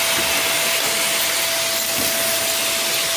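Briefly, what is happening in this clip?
Upright vacuum cleaner running steadily, with a constant motor whine over the rush of suction, vacuuming a heavily soiled, debris-strewn carpet. A few short knocks and rattles break in.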